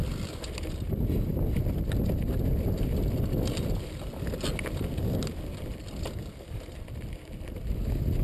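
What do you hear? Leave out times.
Downhill mountain bike rolling fast over loose gravel and rock, with a steady rumble of tyres and wind buffeting the microphone, and many quick rattles and knocks from the bike over bumps.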